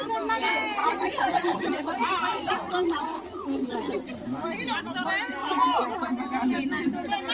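Many people talking at once in a crowded group: overlapping, continuous chatter with no single voice standing out.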